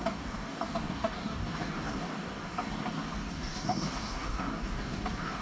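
Outdoor ambience with a bird calling in short repeated notes, a few a second, and a brief high twitter about three and a half seconds in, over a low wind rumble on the microphone.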